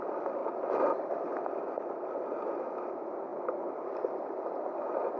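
A small river flowing with a steady rushing noise, with two brief louder swells, about half a second in and near the end, and a sharp click about one and a half seconds in.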